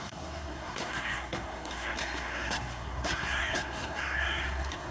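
Birds calling over and over in harsh, wavering calls, about six of them. Sharp knocks, the loudest sounds, fall between the calls, roughly one every half second or so in the first half.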